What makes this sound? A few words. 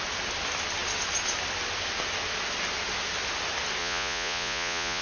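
ambience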